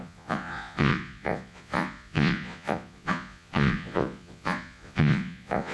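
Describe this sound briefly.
A tennis ball struck again and again with a racket and bouncing off the hard walls and floor of a small room.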